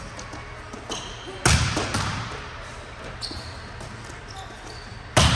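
Volleyball spikes in a large echoing gym: two sharp smacks of hand on ball and ball striking the court, about one and a half seconds in and again near the end, each ringing in the hall.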